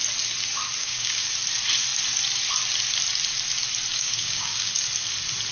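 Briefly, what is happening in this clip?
Breaded gluten pieces deep-frying in hot oil in a wok: a steady crackling sizzle.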